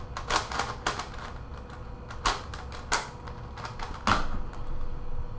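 Lan Lan 4x4 puzzle cube having its layers turned by hand: a quick, irregular run of hard plastic clicks and clacks as each turn snaps into place.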